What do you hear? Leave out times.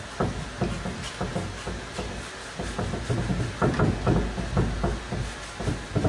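Paintbrush dabbing and scrubbing chalk paint onto a wooden cupboard.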